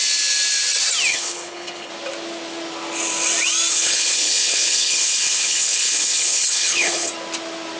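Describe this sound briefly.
Electric drill with a sharp 3/16 inch bit boring pilot holes through a metal engine mounting plate. It starts slowly.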